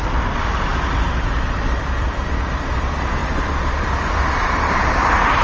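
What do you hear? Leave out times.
Steady road and engine noise of a car being driven, with a strong low rumble and a few brief swells of noise as other traffic goes by.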